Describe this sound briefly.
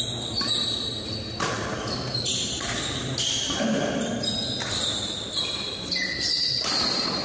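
Court-shoe squeaks on a badminton court floor mixed with sharp knocks, several short squeaks that start and stop abruptly, echoing in a large hall.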